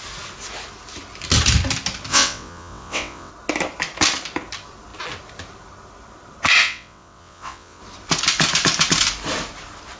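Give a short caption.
Sharp plastic clicks and knocks from a Makita CL282FD cordless stick vacuum's extension pipe being fitted into and released from the body's one-touch pipe lock.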